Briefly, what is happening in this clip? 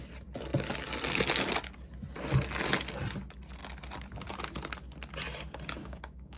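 Plastic food packaging crinkling and rustling as bags of mixed nuts are handled, in irregular bursts.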